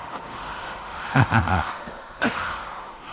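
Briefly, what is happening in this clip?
MJX Hyper Go 1/14 scale RC rally car running on a 2S LiPo, its electric motor whining up and down as it is driven.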